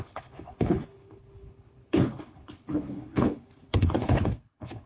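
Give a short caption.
Handling knocks and thunks as the recording camera is picked up and repositioned.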